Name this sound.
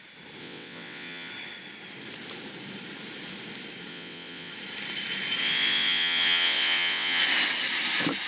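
jet engine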